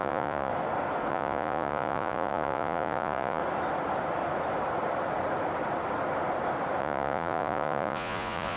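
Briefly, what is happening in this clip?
Steady jet engine and rushing air noise heard from inside a large jet aircraft in flight.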